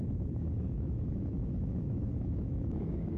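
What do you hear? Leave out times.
Cabin noise inside a KLM Boeing 737-800 climbing out after takeoff: a loud, steady rush of the CFM56 jet engines and airflow.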